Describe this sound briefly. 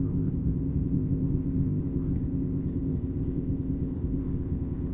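Steady, loud cabin rumble of a Boeing 737-800, its engine and airflow noise heard from a passenger seat, with a faint steady whine above the rumble.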